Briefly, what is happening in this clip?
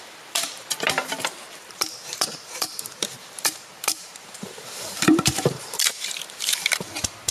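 An axe chopping wood.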